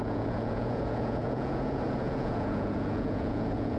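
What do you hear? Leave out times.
BMW M4 Competition driving on an unpaved road.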